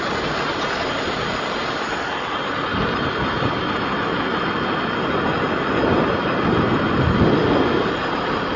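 Wind rushing over the microphone with tyre noise on asphalt from an electric bicycle riding at speed, the wind buffeting in gusts that grow stronger from about three seconds in.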